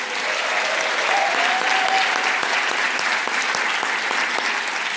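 Large auditorium audience applauding, a dense steady clapping with many sharp individual claps standing out.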